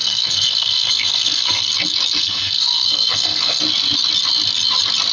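Handheld angle grinder with an abrasive disc grinding the steel edge of an iron folding door: a steady, high-pitched grinding whine.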